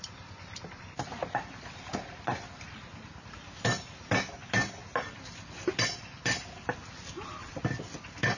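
Knives chopping vegetables on thick round wooden chopping blocks: sharp, uneven chops, beginning about a second in and coming about two a second later on.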